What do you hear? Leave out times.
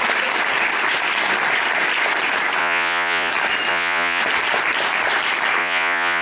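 Audience applauding.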